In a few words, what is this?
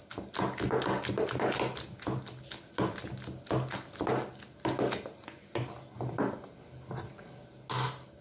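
spoon in bowl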